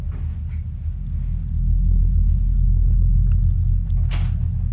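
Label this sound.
rumble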